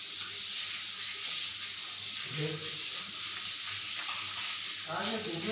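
Water from a hose spraying onto buffaloes and splashing on the wet shed floor: a steady hiss. Voices are briefly heard about halfway through and near the end.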